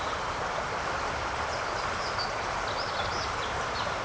altenberg, märchenwaldweg: eifgenbach - the city, the country & me: eifgen creek
the city, the country & me: may 6, 2011
Odenthal, Germany, 6 May 2011, 17:16